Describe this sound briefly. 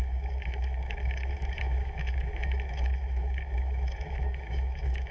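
Steady low rumble of a fat bike rolling uphill over a snow-covered gravel trail, with tyre and riding noise.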